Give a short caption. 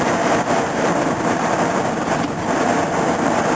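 Cabin noise of a 1971 VW Beetle converted to an 84-volt electric drive on the move. Tyre and wind noise run steadily, with a faint whine from the electric motor and gearbox and no engine sound.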